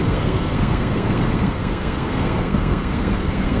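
Motorcycle riding at highway speed: a steady, loud rush of wind and engine noise on the bike-mounted camera's microphone.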